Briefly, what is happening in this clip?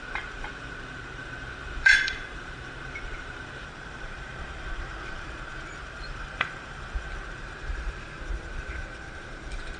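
A hammer striking a glass colour bar against a steel wedge to knock off a chunk.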